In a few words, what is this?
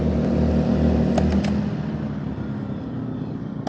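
generator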